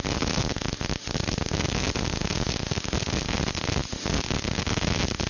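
MIG welding arc crackling and sizzling steadily, a dense static-like hiss, with a few brief breaks where the arc drops out.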